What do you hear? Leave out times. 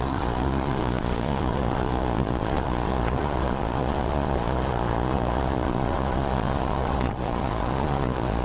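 Steady noise of a Peterbilt 379 semi-truck on the move: wind rushing over a microphone mounted outside on the hood, mixed with the truck's diesel engine and tyre noise.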